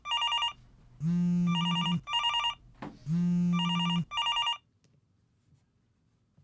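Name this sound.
phone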